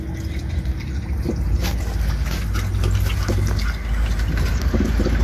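Scattered faint taps and scrapes of dogs' paws on clay bricks and concrete, over a steady low rumble.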